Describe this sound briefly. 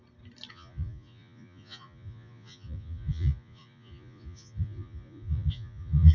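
Someone biting and chewing a ripe banana close to the microphone: scattered soft wet mouth clicks and smacks, with a few dull low thumps.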